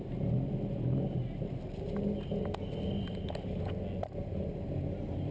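Busy city street traffic, with motor vehicle engines running close by as a steady low rumble. A few sharp clicks and a brief high tone come through near the middle.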